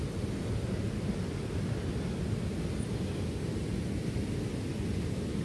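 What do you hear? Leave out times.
Steady low rumbling outdoor noise, even in level throughout, with no distinct events.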